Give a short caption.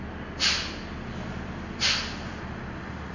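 Kapalbhati breathing: a man's forceful exhalations through both nostrils.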